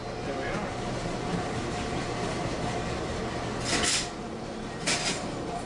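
Jet metal-cutting bandsaw running steadily without cutting, a constant motor hum. Steel plate pieces clank sharply twice, loudest about four seconds in and again about a second later.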